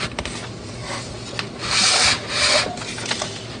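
Paper backing of a 120 roll film sliding out through the slot of a LAB-BOX daylight developing tank, a papery rubbing in a few pulls, loudest about halfway through, with faint clicks between. The film is unspooling from the roll into the tank's film cylinder.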